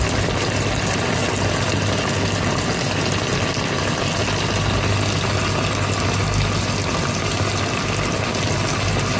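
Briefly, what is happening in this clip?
Roasted-chili-paste sauce bubbling and sizzling steadily around surf clams in a frying pan, over a steady low hum.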